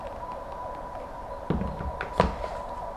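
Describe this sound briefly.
Kitchen handling sounds: a soft thud as the plastic salad-spinner basket is set back into its bowl.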